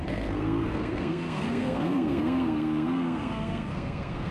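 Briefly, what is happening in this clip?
Kawasaki KX450SR motocross bike's four-stroke engine revving as it is ridden, its pitch rising and falling again and again as the throttle is worked.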